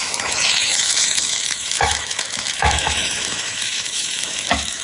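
Omelette sizzling in a hot nonstick frying pan while a spatula pushes it along the pan, with three sharp taps of spatula on pan: about two seconds in, again a moment later, and near the end.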